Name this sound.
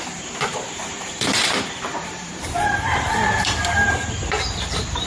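rooster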